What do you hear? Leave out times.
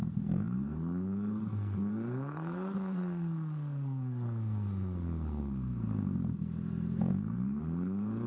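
Nissan Pulsar GTi-R's turbocharged SR20DET four-cylinder revved repeatedly at standstill through a 5zigen Boardermax 304 exhaust.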